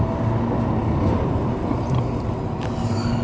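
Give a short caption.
Garbage truck's diesel engine running with a steady low hum as the truck moves slowly along the lane.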